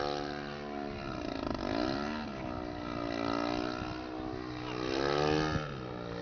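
Large-scale aerobatic RC plane's engine and propeller running in flight, the pitch rising and falling every second or two as the throttle is worked through 3D manoeuvres. It swells loudest near the end.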